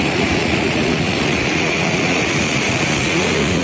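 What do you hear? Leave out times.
Cyclone-driven storm surf breaking and washing over the beach, with strong wind on the microphone.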